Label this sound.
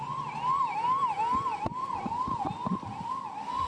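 siren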